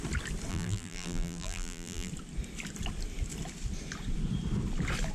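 Shallow muddy water sloshing and splashing around a wading angler's legs and hands as he reaches in to free a snagged fish, over a low rumble of wind and clothing rubbing on a body-worn microphone. The splashing grows louder in the second half.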